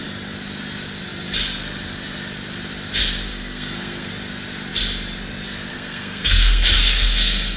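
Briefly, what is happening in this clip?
Steady whirring of rowing machine flywheels, broken by the clank of a 225 lb barbell with bumper plates.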